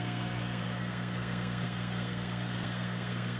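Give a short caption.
Converted Imperial P56 electric motor, driven by a pulsed asymmetric controller, running noisily at about 3600 RPM with a steady hum and a high whine.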